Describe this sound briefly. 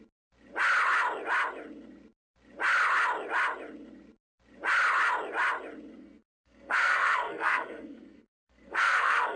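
A big cat's call, labelled a panther, played as a loop.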